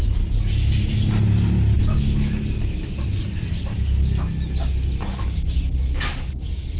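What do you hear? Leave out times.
Chickens clucking and peeping, with a steady run of rapid, high falling chirps.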